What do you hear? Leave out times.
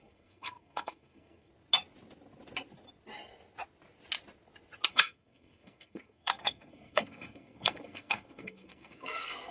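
Steel ball joint press C-frame and its adapter cups clinking and knocking against each other and the cast steering knuckle as they are handled and fitted. The clinks are scattered and sharp, a few ring briefly, with quiet gaps between.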